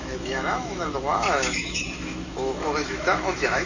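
A voice speaking quietly, over a steady low hum.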